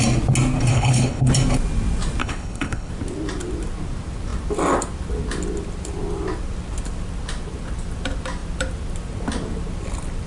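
Scattered faint clicks and taps of small tools and a circuit board being handled at a workbench. There are a few louder knocks in the first two seconds and one sharper click about five seconds in.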